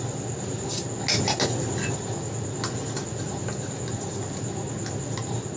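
A few light clicks and taps of plastic, the sharpest cluster about a second in, as an LED bulb is handled and a small screwdriver is worked at the seam between its plastic dome and base to pry it open.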